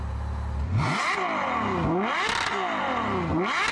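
Ferrari 812 Superfast's V12 idling, then revved three times from about a second in, the pitch climbing and dropping with each blip of the throttle.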